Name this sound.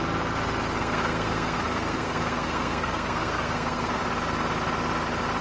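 engine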